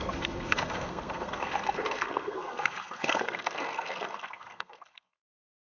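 Water trickling and gurgling, full of small drips and splashes, fading away and stopping about four and a half seconds in. Then dead silence.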